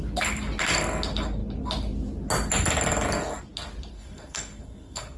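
A small plastic pacifier clattering and rolling on a laminate floor as a crawling baby knocks it about. There are a few sharp taps, and two longer rattling rolls about half a second in and near two and a half seconds in.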